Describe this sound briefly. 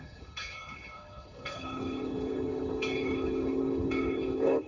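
Steam locomotive arriving.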